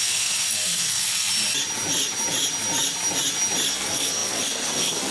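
Belt-driven piston air compressor with an electric motor running, brought up to speed slowly by an inverter. About one and a half seconds in, a rhythmic chuffing of a little under three beats a second sets in over the steady running noise.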